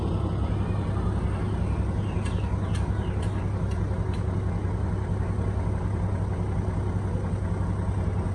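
Small truck's engine idling steadily, a low even rumble. About two and a half to four and a half seconds in come five light clicks.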